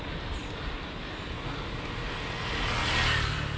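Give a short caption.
Steady wind and road rumble of a ride.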